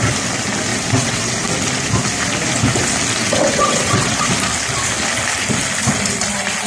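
Chorizo sausages frying in oil in a steel wok: a steady sizzling hiss with scattered small pops and crackles.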